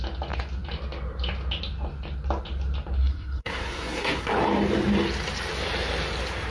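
Pork sausages frying in lard over low heat: a steady sizzle with many fine crackles and pops from the bubbling fat. After a cut about halfway the sizzle turns denser and louder as the sausages are stirred; the sausages are just starting to brown.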